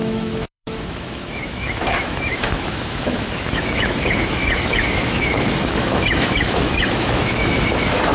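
Outdoor ambience of small birds chirping in short, repeated calls over a steady hiss, with a few soft knocks.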